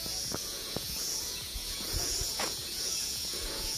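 Insects buzzing in the surrounding tropical forest, a high steady hiss that swells and fades, with a few soft footsteps on the paved path.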